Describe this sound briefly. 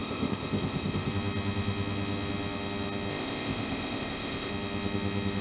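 Steady buzzing hum with hiss from a 72 kHz, 300 W ultrasonic transducer running in a water-filled plastic (resin) container.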